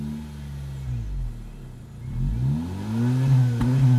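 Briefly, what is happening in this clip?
Honda Civic 1.5 Sport Plus's 1.5-litre VTEC Turbo four-cylinder engine heard at its stock twin tailpipes.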